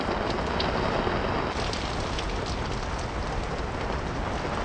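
Heavy, torrential rain falling on a camp tarp, with water streaming off the tarp's edge: a steady, even hiss.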